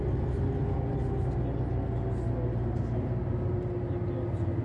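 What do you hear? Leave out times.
Renault Citybus 12M city bus heard from the passenger saloon.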